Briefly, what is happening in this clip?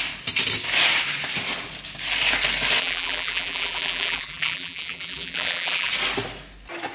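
Paper and packaging rustling and crinkling as new cutlery is unwiped and handled, with short clinks of the cutlery and metal straws against each other.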